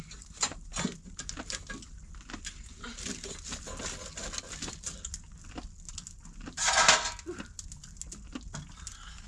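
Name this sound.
wood fire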